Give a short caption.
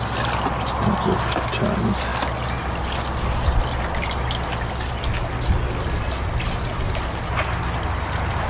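Toothbrush scrubbing a brass cuckoo clock movement in a bowl of clock-cleaning solution: liquid sloshing, trickling and dripping as the works are dipped and brushed, with a steady low hum underneath and a few faint high chirps.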